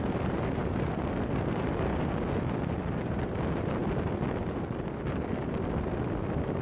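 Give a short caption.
Turbocharged engine of a drag-racing S10 pickup heard from inside the cab under hard acceleration.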